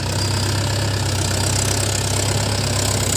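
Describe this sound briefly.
Mahindra 575 Yuva tractor's diesel engine running steadily while hauling a trolley loaded with mud.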